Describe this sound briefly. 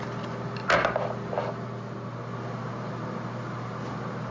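A mixing stick clacks and scrapes against a small glass dish as clay mask powder is stirred into apple cider vinegar.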